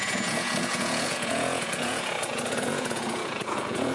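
Enduro dirt-bike engine running close by, loud and steady, its pitch wavering a little.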